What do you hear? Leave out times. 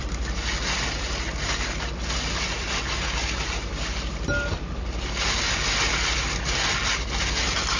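Plastic-gloved hands tossing and lifting buckwheat noodles in a glass mixing bowl: soft wet handling and rustling, with a few sharp clinks of the glass bowl, two of them ringing briefly.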